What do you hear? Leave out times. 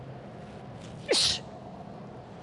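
A woman's sharp, forceful exhales, one with each explosive medicine-ball lead hook.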